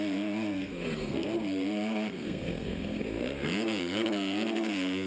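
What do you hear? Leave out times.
Motocross bike's engine heard from the rider's onboard camera, revving hard and repeatedly rising and falling in pitch. The throttle shuts off briefly several times, at corners and gear changes.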